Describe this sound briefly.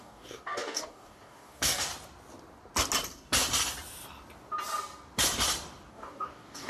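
Loaded barbell being lifted through cleans and presses.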